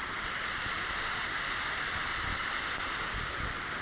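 River rapids rushing steadily over rocks, a constant water noise. A single short click about three seconds in.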